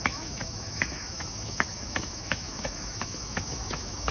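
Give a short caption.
A steady, high-pitched chorus of summer insects shrilling without a break.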